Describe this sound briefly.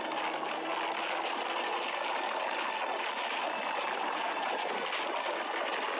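Steady roar of wind and road noise on a helmet-mounted 360 camera's microphone at highway speed on a Kawasaki ZX-14R.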